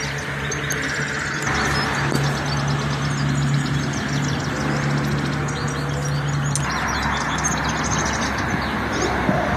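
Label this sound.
birds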